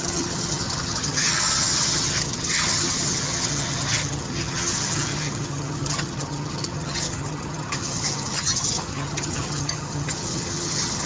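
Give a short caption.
Beef burger patties sizzling on a flat-top griddle over a steady low hum, with scattered clicks and scrapes of a metal spatula on the steel plate.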